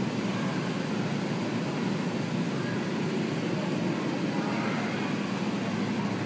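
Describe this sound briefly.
Steady noise of the electric blower fan keeping an inflatable obstacle course inflated, with faint children's voices under it.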